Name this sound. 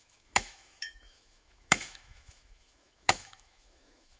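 axe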